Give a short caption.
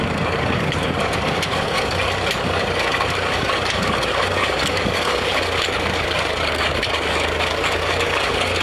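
Small Farmall tractor's engine running steadily while it pulls an antique potato digger, with the rattle and clatter of the digger's steel wheels, arms and elevator working over the ground.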